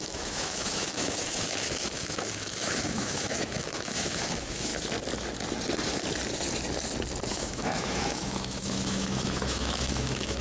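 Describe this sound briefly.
Nylon fabric of a bed-tent air adapter rustling and crinkling as it is handled and pressed onto the tent, with Velcro strips ripping and catching now and then.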